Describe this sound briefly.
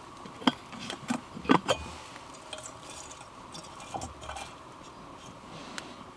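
Metal clinks and rattles of a small camping kettle's lid and wire handle being handled, in two bunches of sharp knocks.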